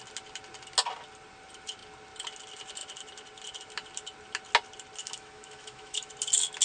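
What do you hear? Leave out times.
Small clicks, taps and rattles of screws, a screwdriver and plastic parts being handled while a loudhailer's plastic handle is taken apart.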